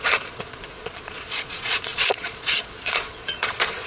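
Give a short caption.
Cleaver cutting vegetables on a wooden chopping board.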